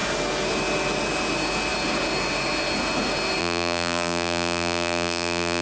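Citizen Cincom CNC lathe running inside its enclosure with coolant spraying onto the work area: a steady hiss of coolant over machine hum, with a high steady whine on top.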